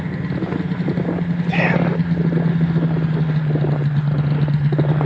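Snowmobile engine idling steadily, its pitch settling slightly lower about half a second in.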